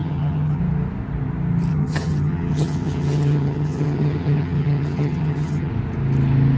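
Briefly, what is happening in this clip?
Chickens making low, drawn-out murmuring calls that rise and fall in pitch, with scattered light clicks and taps.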